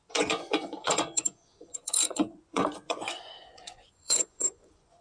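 Ratchet and spark-plug socket being worked and handled: irregular ratchet clicks and short metal rattles, with one sharp clack near the end.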